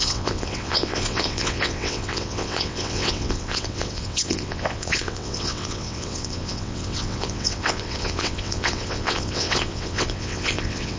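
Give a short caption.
Close-miked eating of chicken wings in tomato sauce: crunchy bites and chewing as a run of small sharp clicks.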